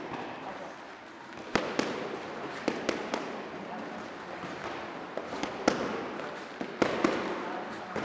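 Boxing gloves smacking leather focus mitts: sharp slaps that come mostly in quick pairs and a triple, like one-two combinations, over a steady background hubbub.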